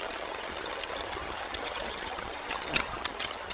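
River water rushing steadily over a riffle, with a short cluster of sharp splashy sounds about three seconds in.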